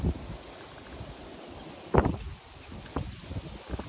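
Wind buffeting the microphone in low, gusty rumbles, with a sharp knock about two seconds in and a softer one about a second later.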